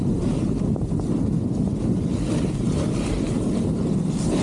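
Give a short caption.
Snowboard riding down a groomed piste: a steady rumble of the board's base on the snow mixed with wind on the microphone, with stretches of scraping hiss as the edge bites the snow.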